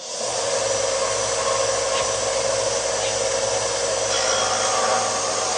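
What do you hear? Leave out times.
An electric power sander running steadily, shaping a cast resin knife handle.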